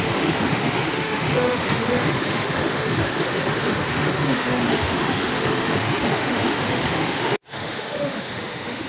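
Waterfall: white water pouring down a rock chute into a pool, a loud, steady rush. About seven and a half seconds in it breaks off for a moment, then a quieter rush of a smaller fall follows.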